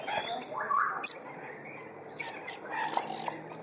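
Several birds giving short, scattered chirps and calls, with a sharp click about a second in.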